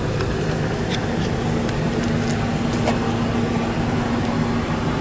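A steady machine hum over background noise, with a steady low tone coming in about a second in and a few light clicks and taps in the middle.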